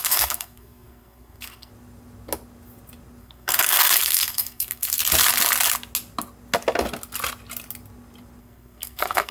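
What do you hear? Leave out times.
Plastic bags and packaging crinkling and rustling in irregular bursts, mixed with clicks and knocks of plastic containers being picked up and set down, over a faint steady hum.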